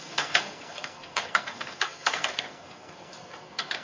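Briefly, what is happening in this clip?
Someone typing on a computer keyboard.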